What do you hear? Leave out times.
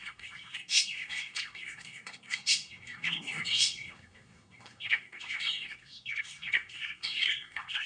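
A male budgerigar warbling to its reflection in a mirror: a nonstop stream of chatter laced with quick squawks and sharp clicks, with only brief lulls.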